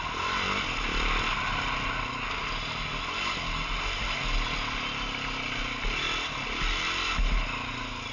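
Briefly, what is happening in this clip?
BMW G450X single-cylinder dual-sport motorcycle engine running under way, its pitch rising and falling as the throttle is worked.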